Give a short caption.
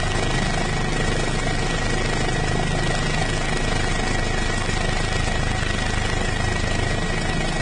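Helicopter noise heard from aboard.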